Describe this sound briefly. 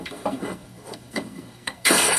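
Irregular clicks, clacks and scrapes of hard plastic and metal airsoft rifle parts being handled and set down on a table, as the gearbox of a DBoys M4 CQBR SD is worked out of its lower receiver.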